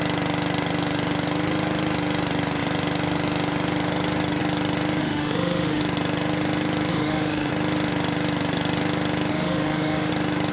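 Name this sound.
lawnmower engine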